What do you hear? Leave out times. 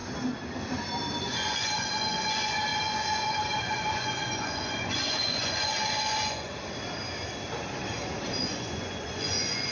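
Passenger train's wheels squealing against the rails as it rolls slowly, several high screeching tones over a running rumble.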